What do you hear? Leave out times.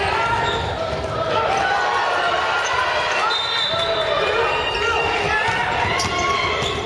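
Basketball game sounds in a large gymnasium: the ball bouncing on the wooden court, with players and the bench shouting almost throughout.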